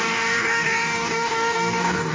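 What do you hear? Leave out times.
Sport motorcycle engine held at high revs during a burnout, the rear tyre spinning on the asphalt. The revs waver up and down.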